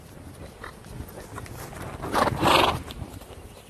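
Ridden horse passing close by at a canter, blowing out hard twice in quick succession about halfway through, with faint hoofbeats on grass before it.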